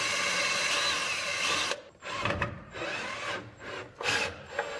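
Cordless screw gun driving #8 by 1-inch self-tapping screws: it runs steadily, stops about two seconds in, gives several short bursts, then runs steadily again near the end.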